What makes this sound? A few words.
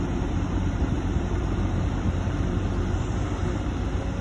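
machinery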